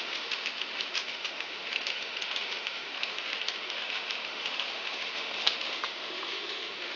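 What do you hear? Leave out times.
N gauge model diesel locomotive and freight cars running on sectional track: a steady, dense, fine clicking and rattling of the small wheels over the rail joints, with the faint hum of the model's motor.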